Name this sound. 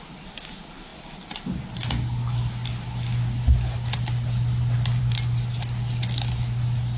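plastic parts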